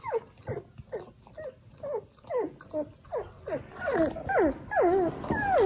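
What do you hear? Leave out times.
Newborn Samoyed puppy crying.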